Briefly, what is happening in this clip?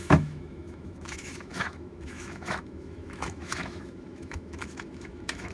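Pages of a ring binder being flipped by hand: a run of short paper rustles and flaps.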